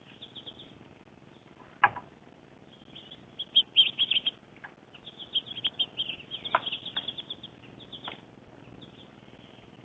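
Small songbirds chirping faintly, in quick runs of high chirps that are busiest between about three and eight seconds in. A single sharp click comes nearly two seconds in.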